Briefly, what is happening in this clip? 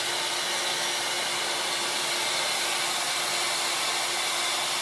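Small benchtop disc sander running steadily, a constant motor whirr with a steady hum, while small plastic slider pieces are held against its sandpaper to shape them.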